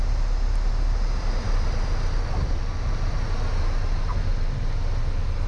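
Cabin noise of a Piper Cherokee 180: the four-cylinder Lycoming engine running at low power with a steady rush of airflow, as the plane slows over the runway.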